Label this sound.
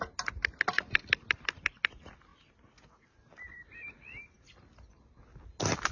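bird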